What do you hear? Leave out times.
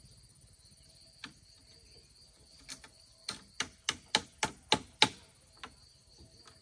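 Insects chirring steadily in a high, pulsing drone, with a few scattered knocks from work on a bamboo frame.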